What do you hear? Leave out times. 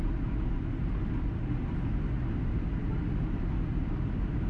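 Steady low cabin noise inside a Boeing 737-800 in descent, heard at a window seat: the CFM56 turbofan engines and the airflow over the fuselage, even throughout.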